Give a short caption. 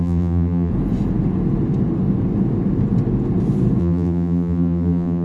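Steady low rumble of a car's tyres and engine heard from inside the cabin while driving along a narrow, rough-surfaced road, with a few faint ticks scattered through it.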